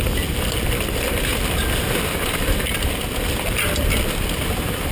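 Mountain bike ridden over a dirt singletrack: a steady low rumble of tyres and wind on the bike-mounted microphone, with a few sharp clicks and rattles from the bike.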